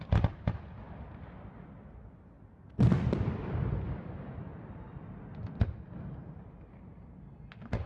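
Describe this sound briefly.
Fireworks display: aerial shells bursting one at a time, each loud bang trailing off in a long echo.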